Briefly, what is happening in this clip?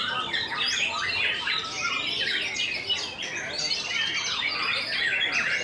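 A white-rumped shama (murai batu) singing without a break: a dense, varied stream of rapid chirps, trills, whistles and squawks.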